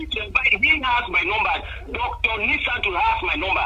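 Speech only: a person talking over a telephone line, the voice thin and narrow in pitch range.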